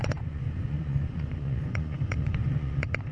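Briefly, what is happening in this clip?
Steady low rumble of jet airliner cabin noise during the descent, heard from a window seat over the wing.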